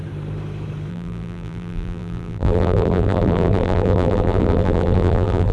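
Car driving with a steady engine and road hum. About two and a half seconds in it cuts suddenly to a much louder, rough rushing rumble.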